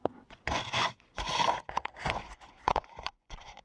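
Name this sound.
brown bear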